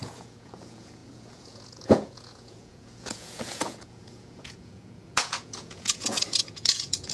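Sealed cardboard hockey card boxes being handled and set down on a tabletop: a single knock about one and a half seconds in, a brief rustle, then a quick run of taps and clicks near the end.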